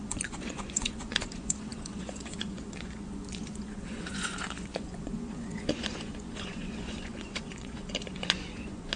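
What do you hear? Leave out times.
Close-miked biting and chewing of fresh strawberries: wet, juicy mouth sounds with many small sharp clicks and smacks throughout.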